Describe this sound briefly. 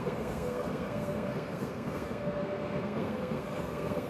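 Stadler FLIRT 3 electric multiple unit (SBB RABe 523) rolling slowly through a rail yard: steady running noise with a faint, steady whine.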